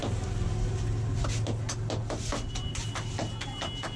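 A barber's hands striking a man's head in quick, even percussive strokes, about four to five a second, as part of a head massage. The strokes start about one and a half seconds in, over a low hum that fades away.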